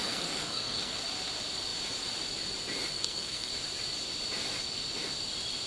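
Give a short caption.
Steady, high-pitched drone of insects, with a few light clicks and soft rustles over it.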